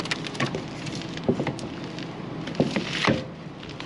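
Clicks and knocks of a plastic RV sewer hose fitting being handled and twisted at a travel trailer's waste outlet: a scatter of short sharp knocks, the loudest a little past three seconds in.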